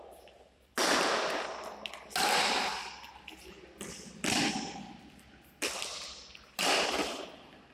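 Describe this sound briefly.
Badminton rackets striking a shuttlecock in a rally.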